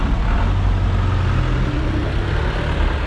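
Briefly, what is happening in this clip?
Busy street traffic: a steady low rumble of vehicle engines.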